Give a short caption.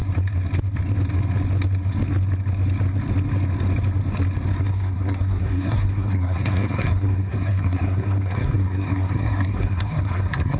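Steady, loud low rumble of a bicycle in motion on a paved path, picked up through a seat-post-mounted GoPro Hero 2 camera.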